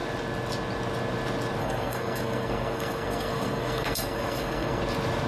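Steady room hum with faint clinks of cutlery and crockery, and one sharp clink about three and a half seconds in.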